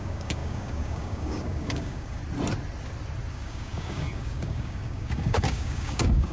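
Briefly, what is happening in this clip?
Handling noise in a car's interior: scattered sharp clicks and knocks over a low steady rumble.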